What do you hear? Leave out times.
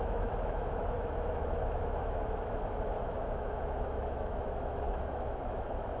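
Car engine and tyre noise heard from inside the cabin while driving, a steady rumble.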